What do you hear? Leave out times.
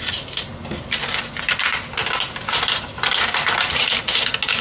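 Stiff kraft paper being folded by hand: rustling and crinkling with many crisp clicks as flaps are lifted and creases pressed.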